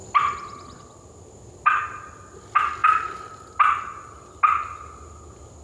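Mouth-blown crow locator call: six loud, harsh caws in an uneven series, each cut off sharply and fading quickly, blown to provoke a gobbler into shock-gobbling.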